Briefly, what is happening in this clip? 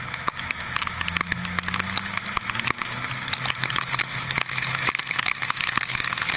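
A car driving through heavy tropical-storm rain, picked up by a camera on the hood: a steady rush of wind, rain and tyre spray on the flooded road, dense with the patter of drops.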